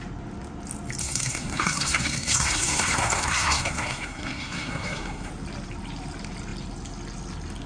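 Water poured in a thin stream from a plastic sachet into a bowl of powdered milk and sugar, splashing loudest about one and a half to three and a half seconds in, then settling to a quieter trickle as the bowl fills.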